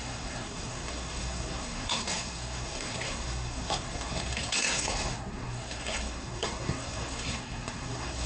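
A ladle stirring simmering coconut milk in an aluminium pan, scraping and knocking against the pan a few times, the loudest knock about halfway through, over a steady low hum.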